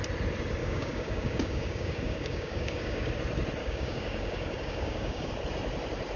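Small harbor car ferry's engine running steadily under way, a low even drone with a faint hum over it; a single sharp click about one and a half seconds in.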